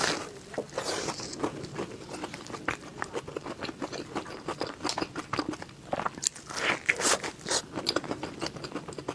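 Close-miked biting and chewing of a sesame-crusted pumpkin pie: a crunchy bite right at the start, then continuous crackly chewing with another burst of loud crunching a little past halfway.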